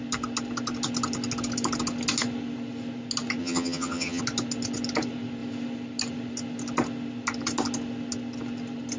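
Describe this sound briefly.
Typing on a computer keyboard in short runs of quick keystrokes with brief pauses between them, over a faint steady hum.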